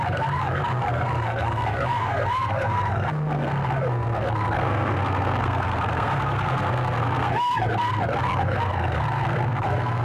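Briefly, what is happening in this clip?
Banks of horn loudspeakers on a sound rig playing a fast, warbling siren effect over a heavy, shifting bass line, very loud.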